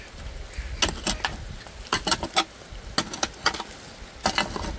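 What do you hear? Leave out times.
Irregular run of sharp clicks and knocks from hard objects being handled and struck, some in quick clusters.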